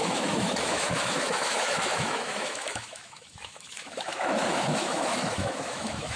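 Water splashing and sloshing as a person wades and lunges through a stream after a water monitor, in two spells with a lull about halfway.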